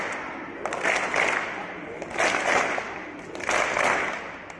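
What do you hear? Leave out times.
A large group of schoolchildren and adults clapping together in a steady rhythm.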